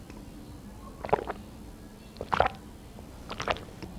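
A person swallowing gulps of water from a glass close to the microphone: a few short, separate swallows about a second apart.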